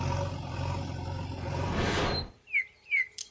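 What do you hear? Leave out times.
Steady diesel engine running sound for the toy backhoe loaders, shifting pitch a couple of times.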